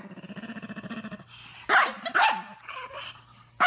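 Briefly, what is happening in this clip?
A dog barking five sharp times, with low growling between the barks, as dogs do while play-fighting.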